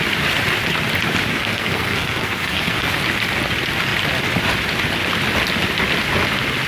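Many young crickets scrambling over the dry nesting material in a rearing box. The sound is a steady rustle scattered with many small ticks.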